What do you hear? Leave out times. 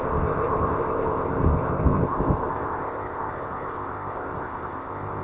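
Steady rush of wind over the microphone and tyre rumble from a bicycle rolling along a paved path.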